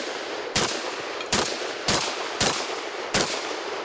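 Mossberg 930 JM 12-gauge semi-automatic shotgun fired in rapid succession, about seven shots roughly three-quarters of a second apart, each followed by an echo off the range.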